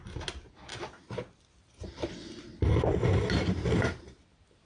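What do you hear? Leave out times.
Handling noise from an opened battery pack's plastic cell holder and a spot-welder box being moved and set down on a wooden workbench: knocks, clatter and scraping in three main bursts.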